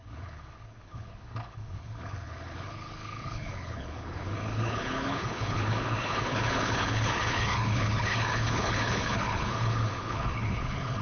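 1978 Suzuki GS750's air-cooled inline-four engine running as the motorcycle is ridden, with rising pitch as it pulls away and wind rushing over the microphone. The sound fades in just after the start, builds to its loudest about seven and a half seconds in, then eases off toward the end.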